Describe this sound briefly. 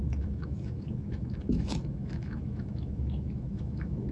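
Close-up eating sounds of a cup-noodle meal.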